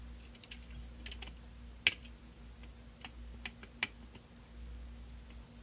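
Flush-cut pliers snipping the excess wire leads off a freshly soldered circuit board: a series of sharp, irregular clicks, the loudest about two seconds in and near the end.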